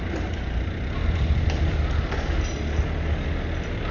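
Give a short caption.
Steady low rumble of a vehicle engine running nearby, with a few light knocks scattered through.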